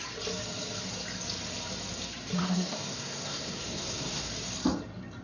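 Bathroom sink tap running as water is used to wet the face for a shave. The water is shut off near the end.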